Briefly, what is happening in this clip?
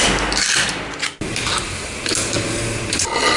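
Quick repeated rasping strokes of a hand file and sandpaper smoothing hardened putty on a vise body.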